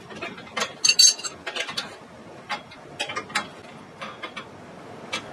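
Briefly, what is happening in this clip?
Light clicks and metal taps from a wrench tightening a pipe clamp.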